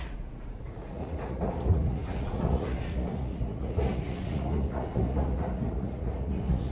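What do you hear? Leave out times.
Moving escalator: a steady low rumble with irregular clatter and knocks.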